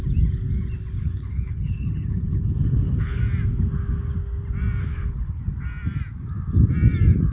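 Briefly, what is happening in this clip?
Wind buffeting the microphone.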